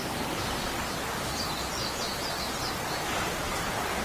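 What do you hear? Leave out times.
Steady hiss of wind moving through tall grass, with clusters of faint, short, high chirps from small birds coming and going.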